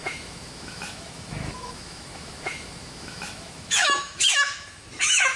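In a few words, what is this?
chicken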